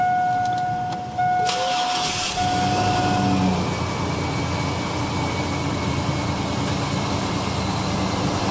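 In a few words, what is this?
pickup engine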